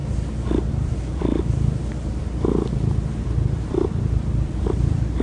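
Domestic cat purring faintly and steadily while being stroked on the head, the purr swelling with each breath about once a second.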